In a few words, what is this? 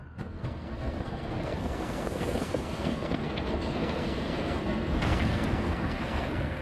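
SUV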